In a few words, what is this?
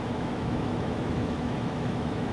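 diesel train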